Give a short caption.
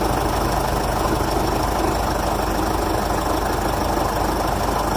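2005 Jeep Liberty CRD's 2.8-litre VM Motori four-cylinder turbodiesel starting from cold after sitting unused for six years.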